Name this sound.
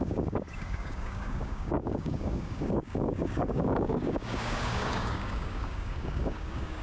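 wind noise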